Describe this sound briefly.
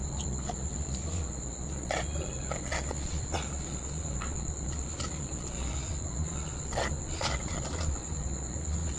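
A cricket's steady high-pitched trill runs on under faint scattered taps and clicks from kittens moving about on a tiled floor.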